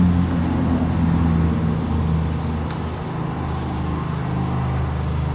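The small two-stroke engine of a Husqvarna 323L string trimmer running steadily at low speed, its pitch and loudness easing slightly after about a second and a half.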